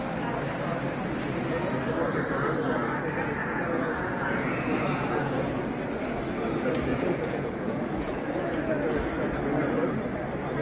Soundscapes > Urban
Salamanca Plaza Mayor EXT ambience 26 May 2024
Plaza Mayor, Salamanca, Spain. Diners in outdoor cafes talking. Steady din of voices, plates and utensils clinking. Recorded with Samsung Galaxy smartphone.